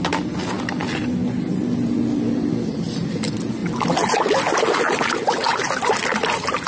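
Water sloshing and splashing in a plastic tub as a muddy mask is pressed and swished in it by hand, starting about three and a half seconds in and turning busy and irregular. Before that, only a low steady hum.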